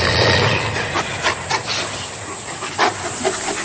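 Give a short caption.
Wolves fighting in a pack squabble: snarling and panting.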